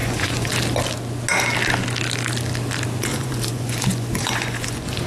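Fork mashing and stirring chunky guacamole in a glass bowl: faint soft mashing sounds with a few light clicks of the fork against the glass.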